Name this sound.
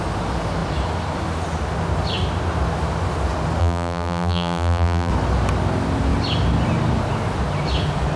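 bird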